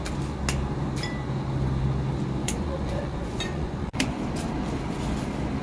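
Fresh herb leaves being plucked from their stems by hand, with scattered faint crisp snaps and clicks over a low steady hum.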